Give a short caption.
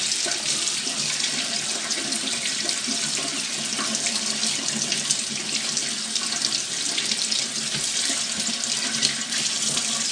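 Kitchen tap running steadily into a stainless steel sink, the stream splashing over a charred red bell pepper as it is rinsed and turned by hand.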